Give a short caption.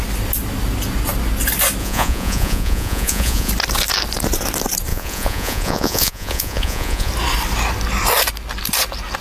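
Close-up eating sounds of noodles in broth.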